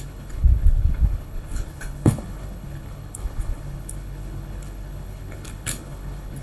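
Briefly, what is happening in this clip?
Scattered light clicks and taps of small parts being handled while a carbon brush holder is fitted to a Hoover Junior 1334A's vacuum motor.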